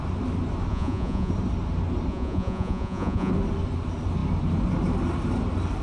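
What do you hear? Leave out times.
Steady low rumble of a demolition excavator at work, muffled through window glass, with a few faint knocks as its crusher jaws bite into the viaduct's concrete.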